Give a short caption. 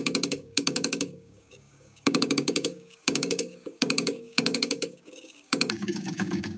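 Hand chisel paring out a groove along a wooden board.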